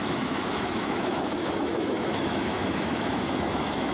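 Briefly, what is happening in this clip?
Florida East Coast freight train's cars rolling past: a steady noise of steel wheels running on the rails.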